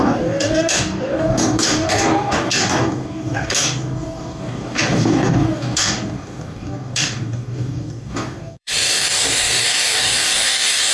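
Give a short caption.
Metal clicks, knocks and rattles from a Singer-style Shoukat sewing machine being worked on and run by hand.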